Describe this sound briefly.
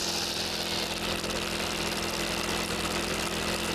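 Backpack brushcutter engine running at a steady set speed while its spinning square nylon trimmer line is held against a rock and beats on the stone. The line is wearing down, and the engine is working under load.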